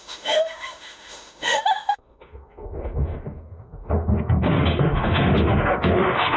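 A flat-screen TV knocked over by a cat, crashing down onto its stand, heard through a security camera's muffled microphone. It is a loud, rough crash and clatter that starts about four and a half seconds in and is loudest around six seconds.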